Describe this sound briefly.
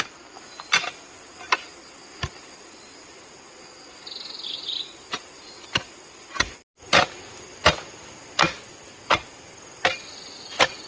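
Metal hoe blade chopping into dry, stony soil.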